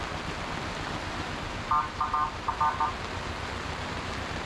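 Steady hiss of rain and wind. About two seconds in, a quick run of about five short, high beeps cuts through it.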